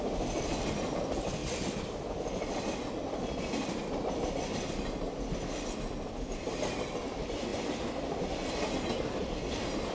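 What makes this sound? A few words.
freight train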